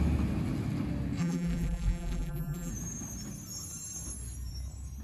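Automated side-loader garbage truck driving away, its engine drone fading steadily as it pulls off up the street. A faint high-pitched squeal comes in about halfway through.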